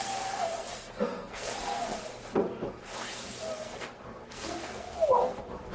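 A group of people hissing in unison with their voices: about five long hisses, each roughly a second long, with a few voices gliding in pitch over them. A thump comes near the end.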